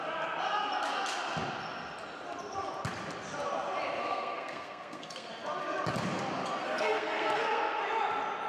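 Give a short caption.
Futsal players shouting and calling to each other, echoing in a large sports hall, with several sharp thuds of the ball being kicked.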